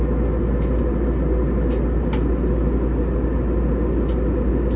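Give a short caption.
Airbus A320 cabin noise in flight, heard from inside at a window seat: a steady, deep rumble of engines and rushing air.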